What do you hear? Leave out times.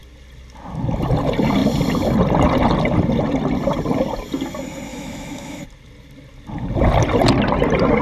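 Scuba diver breathing underwater through a regulator.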